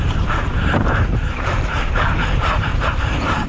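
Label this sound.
panting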